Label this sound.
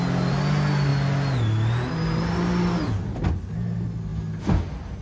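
jet boat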